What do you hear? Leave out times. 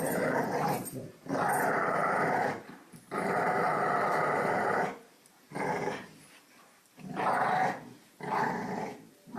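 Dogs growling in play during a rope tug-of-war.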